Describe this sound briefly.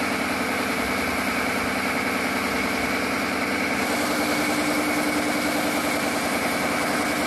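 An air compressor running steadily with a steady hum, along with the hiss of a gravity-feed spray gun spraying primer and filler coat onto a motorcycle fuel tank.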